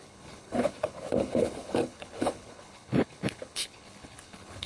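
Plastic blister-pack toy box with a card back being handled and turned over: a quick run of light taps and crinkles about a second in, then a few scattered clicks.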